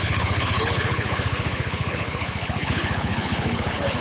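A small engine running with a fast, even low pulsing that slowly fades over the few seconds.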